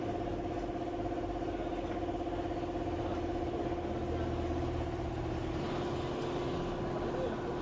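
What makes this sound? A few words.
motor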